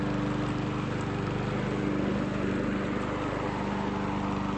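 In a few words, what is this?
lawn mower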